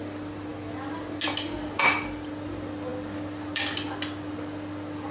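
A metal tablespoon clinking against small glass bowls while milk is spooned out: four light, sharp clinks, the loudest about two seconds in. A faint steady hum runs underneath.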